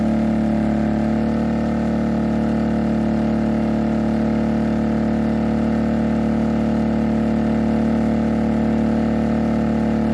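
Heomaito HMT3500iD inverter generator running steadily at high engine speed, with eco mode off, under a heavy load of about 3,000 watts. It makes an even hum with a strong low tone.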